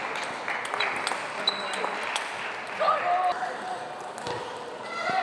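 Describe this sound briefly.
Table tennis ball being hit back and forth in a rally: a run of sharp clicks as it strikes the bats and bounces on the table, ringing in a large hall.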